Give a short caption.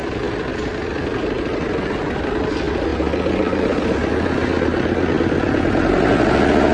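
Cummins B3.3 four-cylinder diesel engine running steadily after being started.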